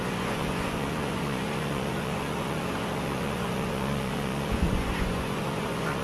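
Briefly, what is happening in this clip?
Steady electrical hum in a room.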